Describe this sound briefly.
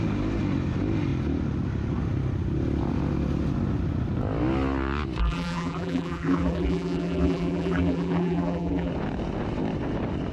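Dirt bike engine on a trail ride, heard from the rider's own bike, running steadily as the throttle is worked.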